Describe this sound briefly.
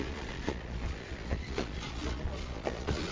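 Train rolling by, hauled by an Alco RS3M diesel locomotive.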